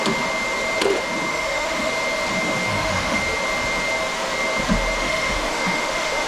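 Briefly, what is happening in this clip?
A small motor running steadily with a high whine over a rushing noise.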